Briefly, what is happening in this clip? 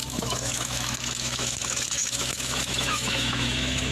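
Mini excavator's diesel engine running steadily at a constant hum.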